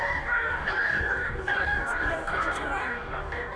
bella centre copenhagen
arrest, filistine, COP15